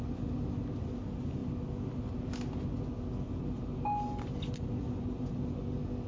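Cabin sound of a VR Pendolino Sm3 electric tilting train running at speed: a steady rumble from the wheels and track under a constant low hum, with a few light clicks. A brief high tone sounds about three and a half seconds in.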